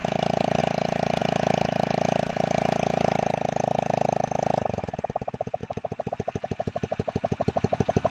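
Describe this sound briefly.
A brush cutter's small engine running steadily at cutting speed.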